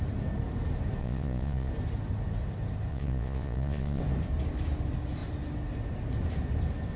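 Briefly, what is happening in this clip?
Scania L94UB city bus's 9-litre five-cylinder diesel heard from inside the cabin, accelerating through the gears of its ZF Ecomat automatic gearbox.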